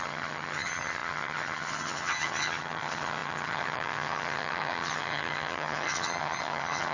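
Birds chirping in two quick runs of short, high notes, over a steady background rush.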